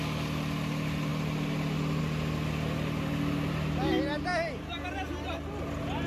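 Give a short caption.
Diesel tractor engines running at steady high revs under load during a tug-of-war, a constant hum that holds for most of the time.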